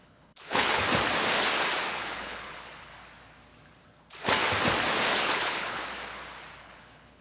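Ocean waves breaking on a shore, twice, about four seconds apart: each wave comes in suddenly with a low rumble, then its wash fades away slowly.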